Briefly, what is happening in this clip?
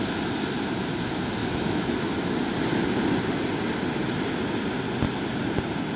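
Ocean surf washing over and around rocks at the foot of sea cliffs: a steady rushing noise that swells a little, with a few small clicks.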